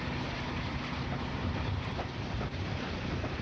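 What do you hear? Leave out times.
Diesel-hauled passenger train running, heard from an open coach window.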